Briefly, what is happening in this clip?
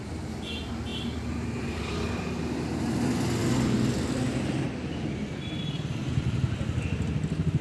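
Street traffic by a bus stand.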